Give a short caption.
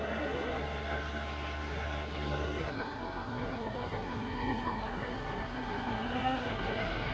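Boatyard travel lift's engine running steadily as the lift moves a sailboat hanging in its slings.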